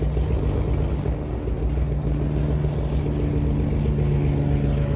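Twin-engine piston airplane taking off, its engines running steadily at full power with a low drone.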